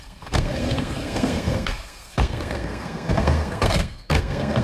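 Skateboard wheels rolling on a wooden mini ramp, with three sharp clacks of the board hitting the ramp: about half a second in, midway, and near the end.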